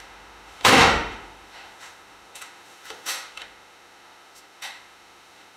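Siemens iSensoric WM12N2K7GR washing machine's porthole door slammed shut about half a second in, then a scatter of light clicks as the program selector knob is turned.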